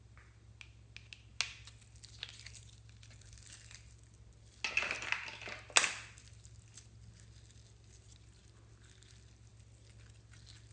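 Blue slime being pulled out of its plastic cup and squeezed by hand: a few small clicks of handling, then a louder sticky tearing crackle about halfway through that ends in a sharp snap, then soft squishing.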